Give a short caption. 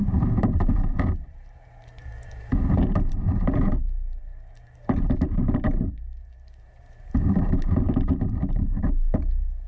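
Muffled underwater rumble through a camera's waterproof housing as the diver swims.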